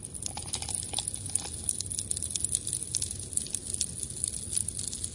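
Popping candy crackling in a cup of drink as it dissolves, heard close up: a dense, steady run of tiny sharp pops and crackles.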